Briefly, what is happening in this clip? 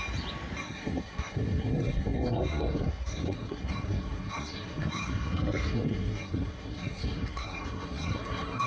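Diesel locomotive running as it slowly approaches along the track, its engine a steady low rumble that builds and holds.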